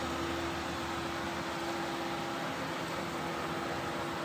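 Air pump running steadily with a constant hum, inflating a rubber ship-launching airbag through a hose.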